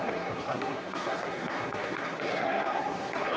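Soccer players shouting to one another across the pitch, their voices carrying in an open, near-empty stadium. A run of about eight short, sharp taps sounds in the middle.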